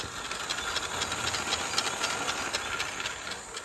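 A faint steady hiss with many small clicks and rattles, a little louder in the middle and fading near the end.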